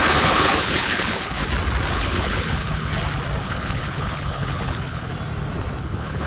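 Yamaha R15's single-cylinder engine running under way, with heavy wind rush over the microphone. The wind noise eases over the last few seconds as the bike slows.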